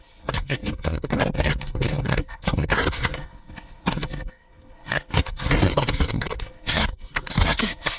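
Loud scraping and rustling handling noise as a handheld recording device rubs against clothing while it is carried about, full of clicks and knocks, in bouts with a brief lull about three and a half seconds in.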